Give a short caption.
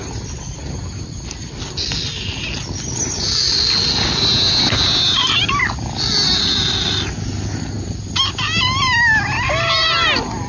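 Kittens meowing in short, high, rising-and-falling calls, scattered and irregular, as they jostle each other to suckle from their nursing mother.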